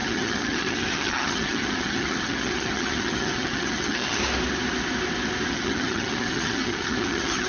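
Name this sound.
appliance hum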